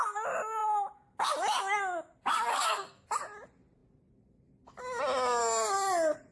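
Young French bulldog howling: several short, wavering howls in the first half, then after a pause one longer howl that slides down in pitch.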